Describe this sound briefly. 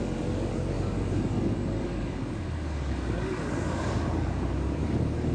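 Running noise of a moving road vehicle heard from on board: a steady low engine and tyre rumble.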